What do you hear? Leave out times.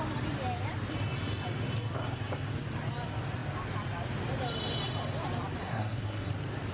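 Steady street-traffic rumble, with people talking in the background.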